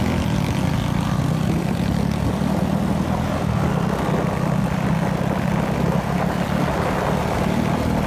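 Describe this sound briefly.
Motor scooter engines running as a pack of riders pulls away and rides down the street.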